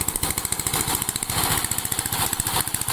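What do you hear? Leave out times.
Single-cylinder diesel engine of a two-wheel power tiller running steadily under load as its cage wheels churn a flooded paddy field, a rapid, even firing beat. The tone shifts slightly a few times.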